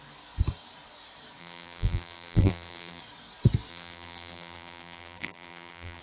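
Four computer-keyboard keystrokes, each a dull doubled tap, spaced unevenly over the first four seconds, then a single sharp mouse click about five and a half seconds in, over a faint steady hiss.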